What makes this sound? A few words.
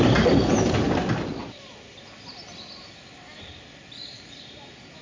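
brake van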